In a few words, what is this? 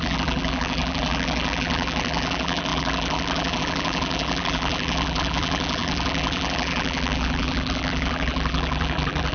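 motorcycle engine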